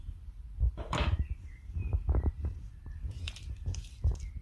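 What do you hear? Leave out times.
Handling noise of small metal shock-service fittings and a plastic parts bag on a wooden bench: irregular clicks and light knocks over low thumps.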